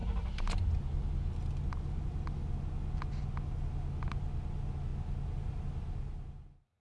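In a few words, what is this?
car engine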